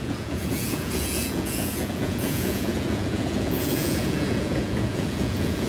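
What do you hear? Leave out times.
Freight train's tank cars rolling past: a steady heavy rumble of steel wheels on rail with clickety-clack over the joints and the junction switch.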